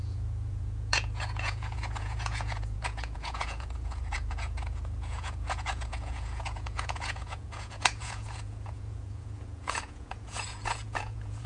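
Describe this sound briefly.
A run of small clicks and scrapes as the square lens hood of a Leica Q3 is fitted and turned on its 28 mm lens, with a short pause near the two-thirds mark. A steady low hum runs underneath.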